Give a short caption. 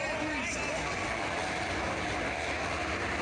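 Several dirt bike engines racing together, revving up and down as the riders go over the jumps and through the turns. A loudspeaker voice talks over them.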